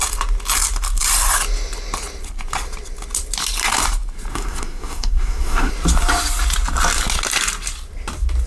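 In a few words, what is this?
sticker packet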